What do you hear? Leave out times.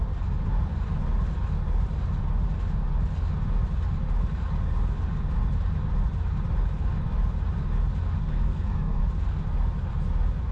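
Loud, steady low rumble on a fishing boat's open deck.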